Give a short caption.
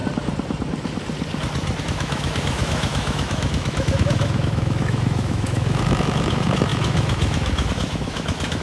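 Single-cylinder engine of a Cambodian walking tractor (kou yun) running steadily with a rapid, even thudding as it pulls a trailer over a rough dirt track.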